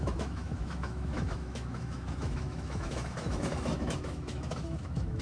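A vehicle running: a steady low rumble and drone, with scattered rattling clicks.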